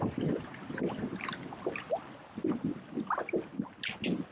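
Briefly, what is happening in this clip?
Wind-driven chop lapping and slapping irregularly against the bass boat's hull, with small gurgles and splashes of water.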